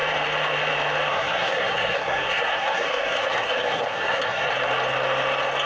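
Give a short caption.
Dirt-track race car's engine running under power, heard from inside the cockpit over a loud, continuous rattle of the car's body.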